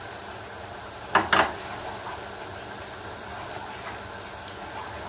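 Wooden spoon stirring a simmering ground-meat and tomato sauce in a frying pan over a steady hiss, with two quick knocks about a second in.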